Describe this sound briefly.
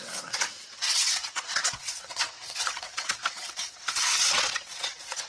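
Rifle parts and their packaging being handled.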